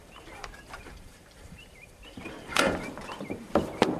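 Green ratchet strap thrown over a large black plastic water tank, the webbing swishing and slapping onto the tank with two sharp knocks near the end. Faint bird chirps throughout.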